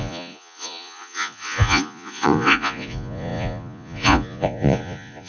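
Scattered metallic clinks and knocks of hand tools and bolts as the half-shaft bolts are fitted, with a few sharp taps about one and a half, two and a half and four seconds in.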